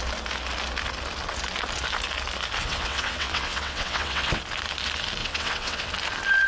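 Bicycle tyres crackling and crunching over leaf litter and gravel on a woodland track, with a steady low rumble underneath. A short, high, steady tone sounds briefly near the end.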